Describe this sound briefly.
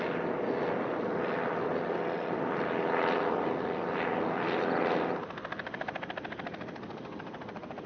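A helicopter and the B.E.2 biplane's engine sound together in flight.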